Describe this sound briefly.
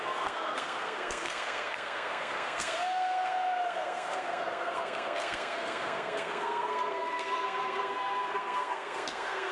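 Ice hockey play in a large, echoing rink: sharp clacks and thuds of sticks, puck and bodies against the boards, scattered through a steady din of spectators' voices and shouts.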